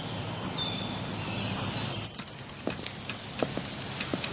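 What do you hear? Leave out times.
Countryside ambience with birds chirping and calling now and then.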